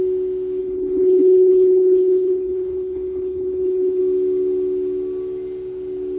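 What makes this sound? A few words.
sine tone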